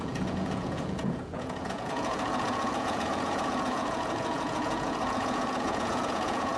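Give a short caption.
Bernina sewing machine stitching a quarter-inch seam through paper-pieced fabric, running in four stretches with short stops between, its whine wavering as the sewing speed changes.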